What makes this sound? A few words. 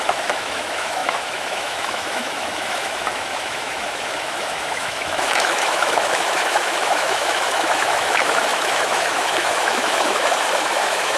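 stream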